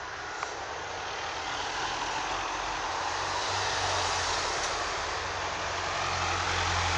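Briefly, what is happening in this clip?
Road traffic: a motor vehicle passes.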